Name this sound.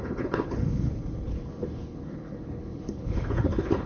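scratch-off ticket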